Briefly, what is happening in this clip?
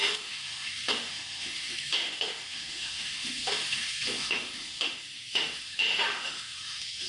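Shallots and garlic sizzling in hot oil in a metal wok, with a spatula scraping and clicking against the pan at an irregular pace as they are stirred. The aromatics are being sautéed until fragrant.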